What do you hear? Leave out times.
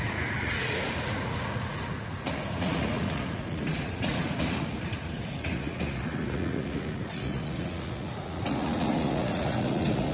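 Freight train of auto rack cars rolling past: a continuous rumble and rattle of steel wheels on the rails, swelling and easing as the cars go by.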